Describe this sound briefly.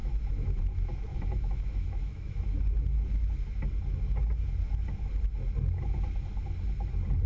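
Outboard motor running steadily on a small boat under way, a constant low rumble with the rush of water from the churning wake along the hull.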